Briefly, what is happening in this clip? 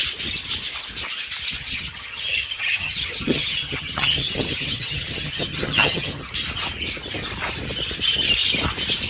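Many small birds chirping and twittering continuously, with intermittent low rumbling underneath.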